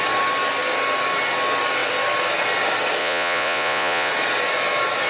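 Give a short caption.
Handheld hair dryer running steadily, a rush of air with a steady whine, drying hair.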